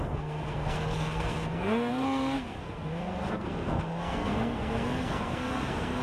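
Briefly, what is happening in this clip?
Polaris Switchback Assault snowmobile's two-stroke engine running under way at a steady pitch, with several throttle surges that rise and fall in pitch.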